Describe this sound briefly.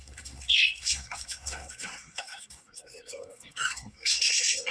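Caged budgerigars chirping and squawking in short, loud, high-pitched calls, one after another with quieter chatter in between.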